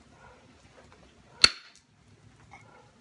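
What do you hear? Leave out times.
A wooden billet strikes a notching punch held in the notch of a thick stone flake.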